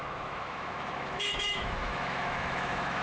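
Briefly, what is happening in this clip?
Vintage double-decker buses driving past one after another, their diesel engines running.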